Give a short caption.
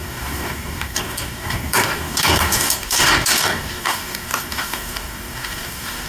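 Cardboard retail box and clear plastic clamshell tray being handled and opened by hand: scattered, irregular sharp clicks, taps and crinkles, a few of them louder snaps.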